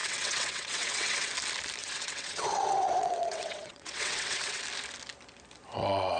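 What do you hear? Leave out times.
Plastic bubble wrap being pulled open and crinkled by hand as it is unwrapped from a packed item.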